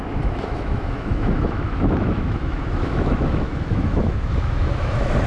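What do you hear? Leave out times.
Steady wind rushing over the microphone of a camera on a moving bike, with road noise underneath.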